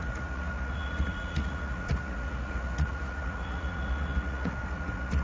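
Computer keyboard keystrokes, a handful of separate clicks spaced about a second apart, over a steady low hum with a faint steady high tone.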